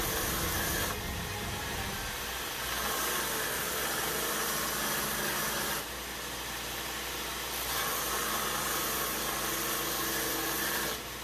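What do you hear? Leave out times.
Belt grinder running with a steel blank cut from a truck spring pressed against the abrasive belt: a steady, loud grinding hiss over the motor's hum.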